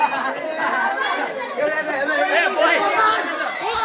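A group of boys talking and shouting over one another in lively, overlapping chatter.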